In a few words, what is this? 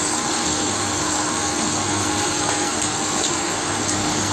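kitchen knife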